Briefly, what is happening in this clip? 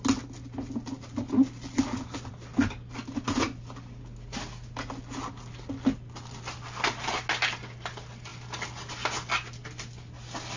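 Plastic shrink wrap being torn and peeled off a trading-card box, crinkling, with small clicks and knocks as the box and packs are handled.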